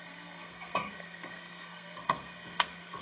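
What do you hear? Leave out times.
A slotted metal spoon clanks and scrapes against a stainless steel pot while stirring vegetables frying over a steady sizzle.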